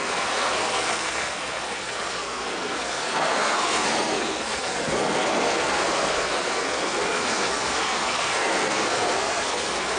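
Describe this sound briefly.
Sea waves washing and surging, a steady rushing noise with louder swells a few times.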